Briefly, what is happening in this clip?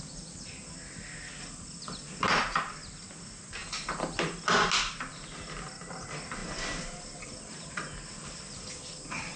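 Handling noises as flexible plastic conduit is worked into the junction boxes on the backs of solar panels: a few sharp clicks and knocks.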